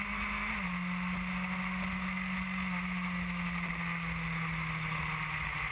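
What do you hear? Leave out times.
Yamaha R1 inline-four engine heard on board under way.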